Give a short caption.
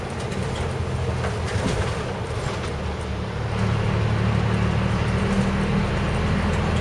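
City bus engine running as the bus drives along, heard from inside the cabin.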